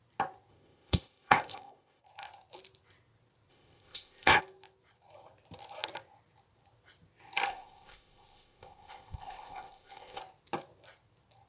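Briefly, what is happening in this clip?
Nail clipper working on toenails: a few sharp snips, with bursts of crunchy scraping between them as the nails are trimmed and cleaned.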